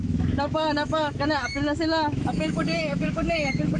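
Voices talking over the steady running of a passenger vehicle's engine and road noise, heard from inside the cabin.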